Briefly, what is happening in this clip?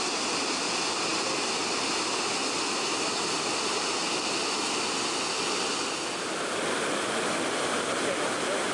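Large waterfall plunging into a gorge: a loud, steady rush of falling water.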